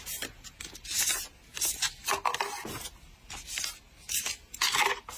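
Skincare sample sachets crinkling and rustling in irregular bursts as they are handled and sorted among other sachets in a drawer.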